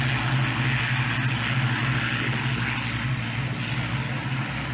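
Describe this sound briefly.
Spitfires' V12 piston engines at take-off power as the fighters run across the grass and lift off.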